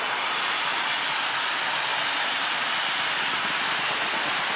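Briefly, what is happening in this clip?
R class Hudson steam train approaching and growing steadily louder.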